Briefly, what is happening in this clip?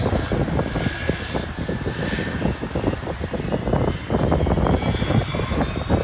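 Jet aircraft engines whining.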